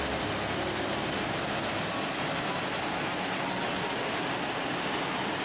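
Waterfall: water rushing steadily down rock channels into a pool.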